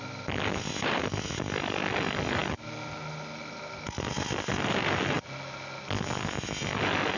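Bench grinder's small disc grinding a decorative pattern into a monel metal ring held by hand: three grinding passes of one to two seconds each, with the motor running more quietly between them.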